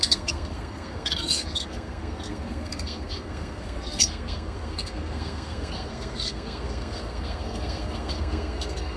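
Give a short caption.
Caged lovebirds chirping.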